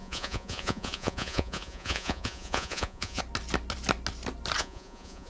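A deck of oracle cards being shuffled by hand: a quick, uneven run of crisp card flicks and taps that stops about four and a half seconds in.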